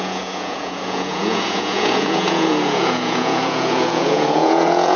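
Two BMWs, an E28 with its M10 four-cylinder and an E46 coupe, accelerating hard from a standing start. The engine pitch climbs, falls back briefly about two and a half seconds in, then climbs again as the cars pull away, getting louder.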